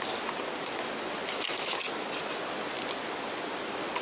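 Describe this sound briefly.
Steady faint hiss of the recording's background noise with a few faint clicks and taps.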